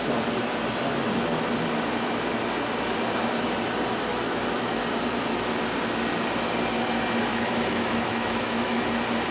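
Steady hum and hiss of laboratory machinery running, with a constant low droning tone under an even noise.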